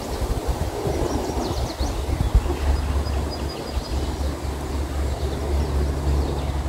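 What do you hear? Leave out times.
Outdoor ambience: short high bird chirps in a couple of quick clusters and a brief whistle, over a steady low rumble.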